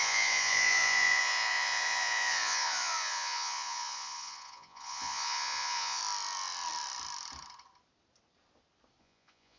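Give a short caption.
Vacuum cleaner's brushed universal motor, fed straight to its brushes from a variac, running at high speed with a loud whine that climbs and falls in pitch several times as the voltage is turned up and down, its brushes sparking at the commutator.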